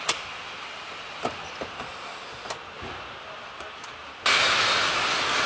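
Car assembly hall ambience: a steady background with scattered short clicks and knocks. About two-thirds of the way in it cuts abruptly to a louder, even hiss-like noise.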